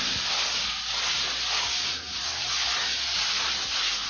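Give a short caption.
A plastic plastering tool scraping and rubbing over wet repair mortar on a wall in repeated strokes, smoothing the coat thin.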